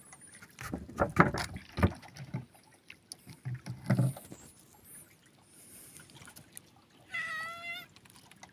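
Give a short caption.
Water sounds around a small wooden outrigger canoe at sea.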